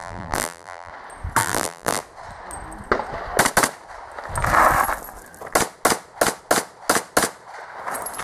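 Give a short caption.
Rapid handgun fire during an IPSC stage: about two dozen pistol shots, many in quick pairs, in short strings separated by brief pauses.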